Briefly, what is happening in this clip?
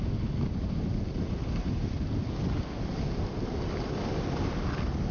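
Wind buffeting the microphone, loud and steady.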